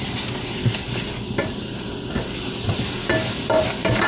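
Mushrooms sizzling in a frying pan as they are stirred with a utensil. About three seconds in, the utensil knocks and scrapes against the pan several times in quick succession, working the browned bits off the bottom.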